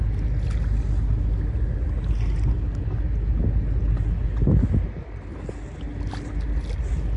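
Wind buffeting the microphone over water sounds from a kayak out on the harbour, with scattered small splashes. The rumble swells loudest just under four and a half seconds in, then eases for about a second before picking up again.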